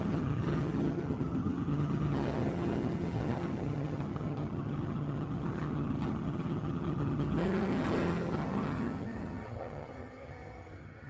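Polaris snowmobile engine running hard and steady. About seven and a half seconds in, a snowmobile engine heard from farther off takes over, its pitch rising and falling as it speeds across the snow.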